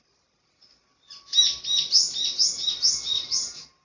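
A songbird singing a quick run of about eight high, repeated chirps, about four a second, starting about one and a half seconds in and lasting a little over two seconds.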